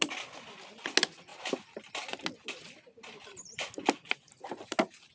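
Water poured from a plastic bottle into a small steel cup to rinse it, among irregular clinks and knocks of the cup and utensils being handled.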